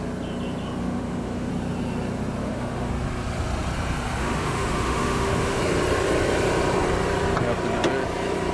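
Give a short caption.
Cummins Onan QG 4000 RV generator running with a steady hum, powering the rooftop air conditioner.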